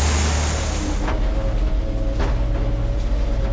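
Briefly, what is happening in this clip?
A heavy farm vehicle's engine running steadily with a low, constant hum.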